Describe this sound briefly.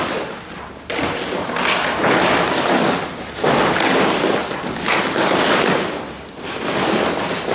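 Large paper sheets rustling and crumpling as they are stuffed by hand into a hessian sack, in irregular surges.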